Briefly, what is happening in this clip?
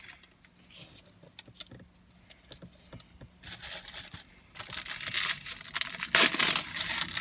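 Plastic wrapper of a Pokémon card pack crinkling and tearing as it is opened by hand, in several short rustling bursts with small clicks between them.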